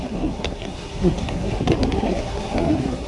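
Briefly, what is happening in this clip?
Dog sled running along a snow trail: the runners rasping on the snow, with wind rumbling on the microphone.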